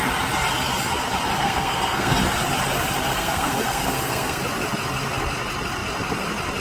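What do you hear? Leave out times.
Heavy truck and highway traffic noise: a steady diesel rumble with a low hum.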